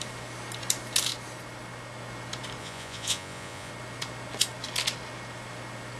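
Scattered light clicks and taps of small machine screws and fingertips against the tablet's opened chassis while screws are handled for refitting, over a steady low hum.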